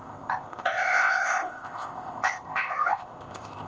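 English bulldog puppies whining: four high cries, a short one, then one long held cry about a second in, then two shorter wavering cries near the three-second mark.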